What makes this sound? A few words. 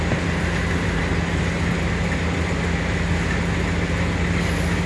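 minibus engine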